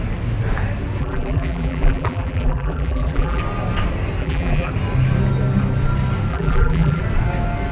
Kalkan, Turkey - 915g walking around main streets
Binaural recording of walk through main streets of Kalkan.
Binaural recording made with DPA 4560 on a Tascam DR 100 MK III.
21 September 2022, 15:00